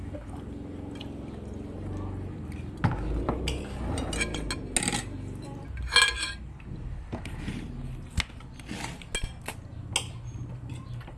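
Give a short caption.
Metal spoons clinking and scraping on plastic plates and bowls during a meal, in scattered short clinks.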